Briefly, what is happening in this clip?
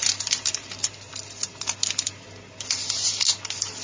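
Crinkling of a thin clear plastic bag of small kit parts being handled and rummaged through, in irregular bursts.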